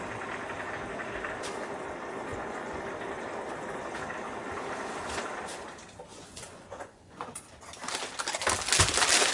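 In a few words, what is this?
plastic bag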